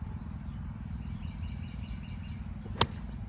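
A single crisp click of a gap wedge striking a golf ball, about three seconds in. Faint bird chirps and a steady low outdoor rumble run underneath.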